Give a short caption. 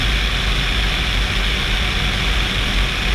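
Flex-wing microlight trike's engine and propeller running steadily at cruise power in flight, a constant drone mixed with wind rush on the open cockpit.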